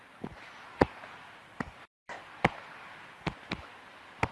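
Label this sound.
hand slaps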